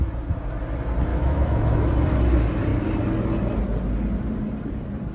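A road vehicle passing by, its rumble and road noise swelling to a peak a couple of seconds in and then fading away.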